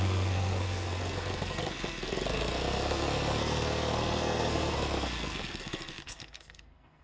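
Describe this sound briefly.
OS FT 120 Gemini four-stroke flat-twin model aircraft engine running steadily at high speed with its propeller turning, on its first run.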